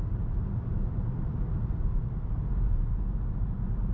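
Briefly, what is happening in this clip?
Steady cabin noise of a 2023 Citroën C5 Aircross cruising at motorway speed: a deep, even rumble of tyres on the road and wind, over the hum of its 1.2-litre three-cylinder petrol engine.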